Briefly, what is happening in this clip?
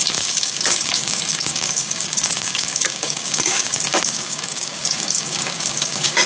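Lumpia frying in hot oil in a wok: a steady sizzle full of crackling pops, with the occasional scrape of a spatula turning the rolls.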